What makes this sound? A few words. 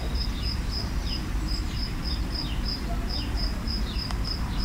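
cricket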